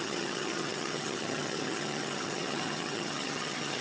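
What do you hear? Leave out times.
A CNC foam-cutting machine running as its tool head cuts a sheet of white foam: a steady, even machine noise with several constant tones, holding the same level and pitch throughout.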